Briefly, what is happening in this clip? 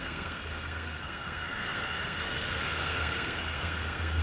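Sea waves washing in over rocks and breaking.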